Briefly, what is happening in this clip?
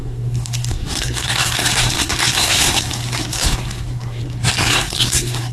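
Foil trading-card packs crinkling and being torn open by hand, in irregular bursts of rustling and crackling, over a steady low hum.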